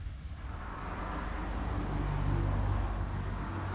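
A road vehicle approaching: a steady rumble and noise that grows louder over about three seconds.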